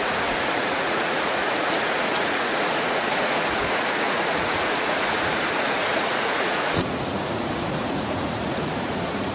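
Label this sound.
river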